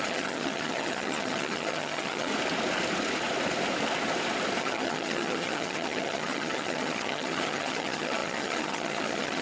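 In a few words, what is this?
water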